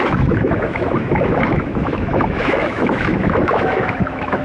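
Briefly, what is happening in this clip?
Water lapping and splashing against a kayak's hull, with scattered small clicks and knocks throughout.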